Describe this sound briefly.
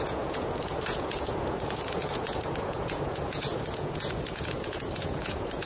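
Fire crackling, many sharp irregular pops over a steady low rumble of ambience.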